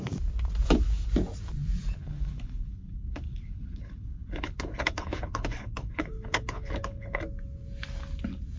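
Hard plastic clicking and scraping as a water jerrycan's screw cap and spigot tap are handled and twisted, a rapid series of sharp clicks, over a low rumble and after a thump at the start.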